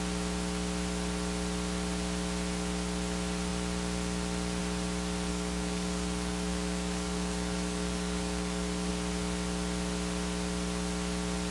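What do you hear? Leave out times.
Steady electrical mains hum with a layer of static hiss, unchanging throughout, from the open microphone and audio feed at an empty podium.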